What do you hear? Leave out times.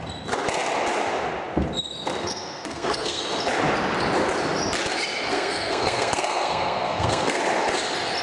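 A squash rally: the ball smacking off racket strings and the court walls again and again, with rubber-soled court shoes squeaking on the wooden floor.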